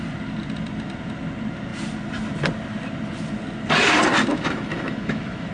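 Plastic Transformers toy vehicles handled on a tabletop: a light click about two seconds in, then a half-second scrape about three and a half seconds in as the toys are slid and turned on the surface.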